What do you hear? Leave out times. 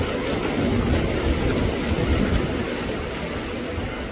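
Steady rush of water flowing through concrete fish-farm raceways, with a heavy, uneven low rumble underneath.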